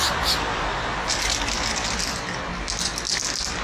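Aerosol spray paint can in use: short hissing spray bursts at the start, then the can shaken twice, its mixing ball rattling fast, about a second in and again around two and a half seconds in.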